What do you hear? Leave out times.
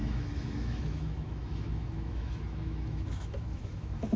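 Engine coolant trickling from a disconnected expansion-tank hose into a plastic drink bottle, over a steady low background rumble.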